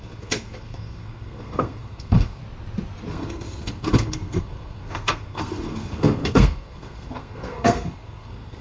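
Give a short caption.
Scattered knocks and clatters of things being handled in a kitchen, about a dozen.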